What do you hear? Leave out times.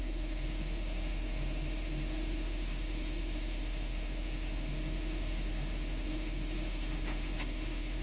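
A fishing boat's machinery runs with a steady drone.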